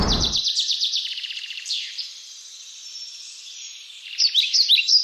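Birds chirping and trilling, high-pitched and faint, with a few louder chirps that slide downward near the end.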